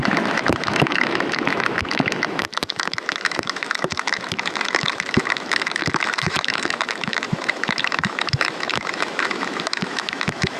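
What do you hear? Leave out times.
Torrential rain, a dense stream of sharp drop hits close by, over the steady rush of muddy floodwater surging over a flooded crossing.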